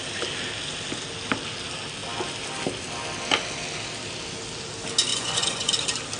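Diced potatoes and vegetables sizzling in olive oil in a frying pan, stirred with a wooden spatula that knocks against the pan a few times. From about four and a half seconds in, a utensil scrapes and clinks rapidly around a stainless-steel saucepan as a cream is stirred.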